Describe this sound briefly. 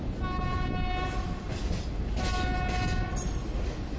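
Train running with a steady low rumble, its horn sounding in separate blasts.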